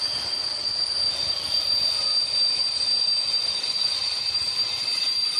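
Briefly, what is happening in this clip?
An electric passenger train of double-deck coaches passes close by.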